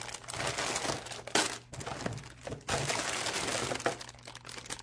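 Clear plastic bags full of LEGO pieces crinkling and rustling as they are handled and lifted out of a plastic storage bin, with a few short pauses.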